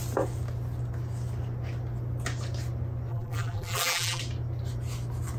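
Cardboard gift box with a ribbon being untied and opened: a small click near the start, faint rustles, and a brief sliding swish of the box about four seconds in, over a low steady hum.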